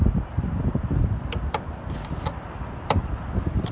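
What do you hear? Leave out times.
Socket ratchet on an extension clicking in short, irregular strokes as it snugs a door mirror's mounting bolts, with dull handling knocks against the car door.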